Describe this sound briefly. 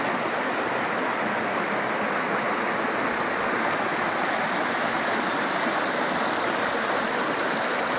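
Shallow mountain stream running over rocks and pebbles, a steady rushing of water that does not change.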